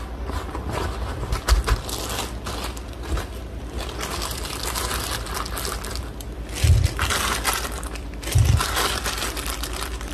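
Kitchen paper towel rustling as hands pat strawberries dry, then a disposable plastic glove crinkling as a hand sorts the strawberries on a metal tray. Two soft low thumps come in the second half.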